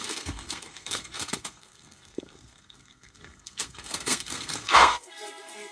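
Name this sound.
aluminium foil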